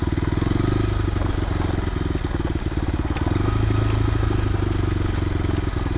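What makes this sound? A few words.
motorcycle engine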